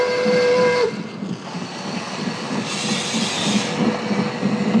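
DB class 50 steam locomotive: a whistle blast of about a second, then the steady chuff of its exhaust beats at about two to three a second, with a brief hiss of steam a little past the middle.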